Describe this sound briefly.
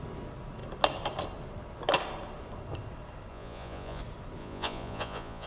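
Metal tri-clamp being closed and tightened around a joint of a stainless distillation column: scattered metallic clicks and clinks, a few of them ringing briefly.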